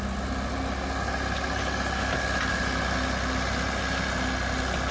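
Mini excavator's diesel engine running steadily while the arm works a bucket of sand, with a few light clicks from the machine.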